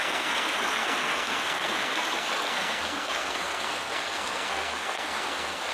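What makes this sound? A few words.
stream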